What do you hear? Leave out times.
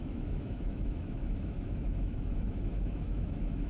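A car being driven: a steady low rumble of engine and road noise, with a few brief louder bumps along the way.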